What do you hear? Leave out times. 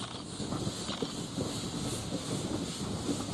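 BR Standard Class 4 2-6-4T two-cylinder steam tank locomotive working under steam, an even run of exhaust beats over a steady hiss of steam, heard from a carriage window along with wind and the clatter of the train on the rails.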